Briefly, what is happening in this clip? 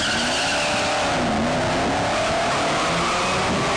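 Two drag cars launching and accelerating hard down the strip, their engines rising and dropping in pitch through the gears.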